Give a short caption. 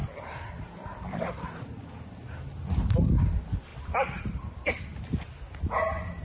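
A dog giving short yips and whines while it plays tug on a toy.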